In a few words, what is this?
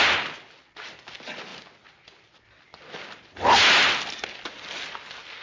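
whip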